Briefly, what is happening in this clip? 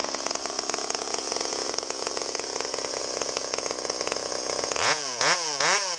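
Stihl MS200T two-stroke top-handle chainsaw.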